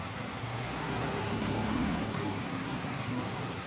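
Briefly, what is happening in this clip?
Fast-flowing floodwater rushing past houses, a steady dense rush of noise.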